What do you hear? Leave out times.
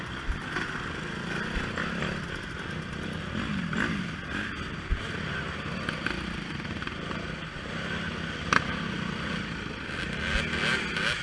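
Off-road dirt bike engines running and revving.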